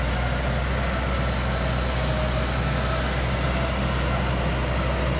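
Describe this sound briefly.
Electric off-road winch motor whining steadily as it hauls a 4x4 on its cable, over a running engine.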